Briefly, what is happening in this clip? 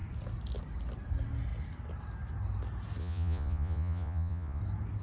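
Sheep grazing on dry grass and hay, tearing and chewing it with scattered soft crunches and crackles.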